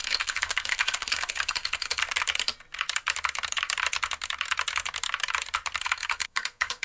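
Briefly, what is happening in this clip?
Typing on a GamaKay MK61 keyboard with stock, unlubricated Gateron optical yellow linear switches.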